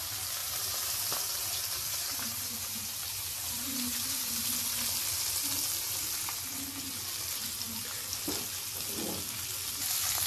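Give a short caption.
Small whole fish frying in hot oil in an iron kadai, a steady hissing sizzle.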